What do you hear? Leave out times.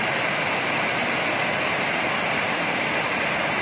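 Water pouring over a concrete weir and churning at its foot: a steady, continuous rushing of falling water.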